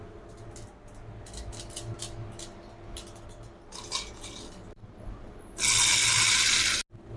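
Whole spices clinking as they are dropped by hand into a stainless steel mixer-grinder jar, followed about five and a half seconds in by a loud rush of small seeds poured onto the steel for just over a second, which cuts off suddenly.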